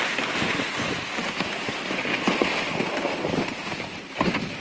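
Plastic ice-fishing sled dragged over snow on lake ice, giving a steady, crackly scraping, mixed with footsteps crunching in the snow. A sharper knock comes about four and a half seconds in.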